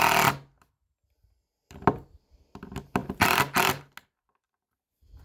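Cordless drill driving a 3-inch deck screw into rough-cut lumber, its motor running steadily and stopping under half a second in as the screw seats. After about a second of quiet, a cluster of short knocks and handling sounds follows.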